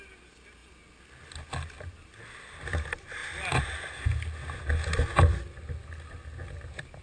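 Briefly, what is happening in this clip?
Wind rumbling on a handlebar-mounted action camera's microphone as a bicycle rolls slowly over grass.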